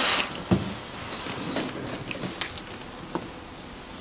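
Plastic packaging rustling, loudest in a short burst at the start, followed by faint scattered clicks and taps of things being handled and moved.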